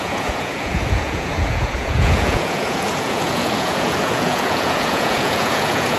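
Steady rush of flowing river water, with a low rumbling on the microphone for about the first two and a half seconds.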